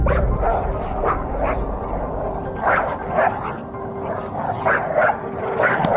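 A dog barking repeatedly, short barks in irregular pairs and groups.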